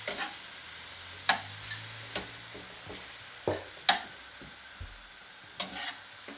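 Strips of beef sizzling in a nonstick wok over a high gas flame, stirred with a spatula that knocks and scrapes against the pan about seven times, sharply and irregularly.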